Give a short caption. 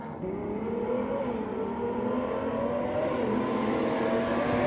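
Straight-piped Ferrari FF's naturally aspirated V12 exhaust, very loud. After a steady low drone.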